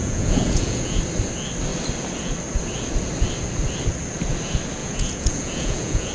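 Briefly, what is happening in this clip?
Night insects: a steady high trill.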